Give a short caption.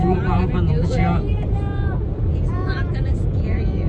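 Steady low rumble of a car's engine and tyres on the road, heard inside the moving cabin.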